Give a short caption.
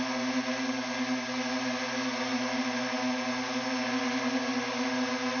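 Octocopter's eight electric motors and propellers running steadily, a dense hum of several steady tones, heard close up from the camera on the craft.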